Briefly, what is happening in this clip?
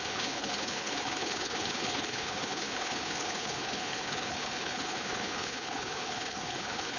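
Long-arm zigzag industrial sewing machine stitching thin sail cloth.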